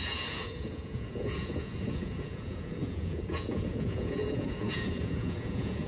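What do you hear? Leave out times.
Amtrak train's multi-chime air horn sounding a chord.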